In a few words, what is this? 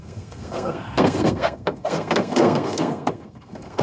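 truck bed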